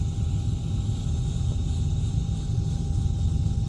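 Steady low rumble of a small helicopter's engine and rotor, heard from inside the cabin in flight, with a faint steady whine above it.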